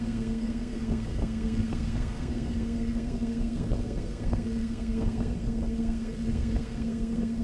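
Quadcopter's electric motors and propellers whirring steadily at one held pitch while hovering, with wind buffeting the onboard microphone.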